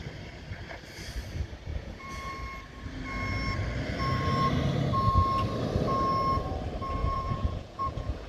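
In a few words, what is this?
backup alarm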